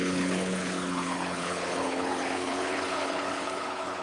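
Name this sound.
model airplane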